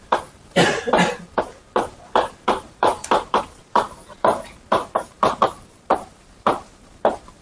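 Writing on a lecture board: a quick, uneven series of short sharp taps, about two to three a second, as an equation is written out.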